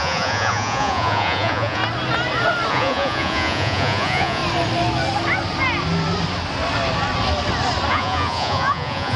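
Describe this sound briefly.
Demolition-derby school bus engines running in a steady low rumble, with a crowd's voices shouting and calling over them.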